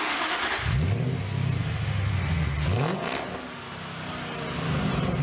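Car engine revving: it picks up about half a second in, blips sharply up about two and a half seconds in, eases off, then builds again near the end.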